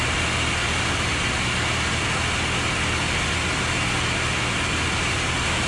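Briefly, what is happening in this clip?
Steady drone of a Piper Arrow's single piston engine and propeller in cruise, heard inside the cockpit.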